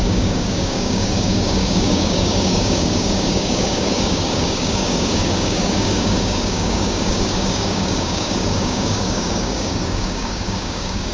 Soundscapes > Nature
Sounds of the ocean taken from inside of a small cave, loud waves rushing and also slowing down at times.